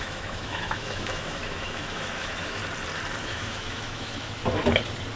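Spiced onion-tomato masala simmering in a pan, a low steady bubbling hiss, while chunks of raw beef are added to it. A brief bump sounds about four and a half seconds in.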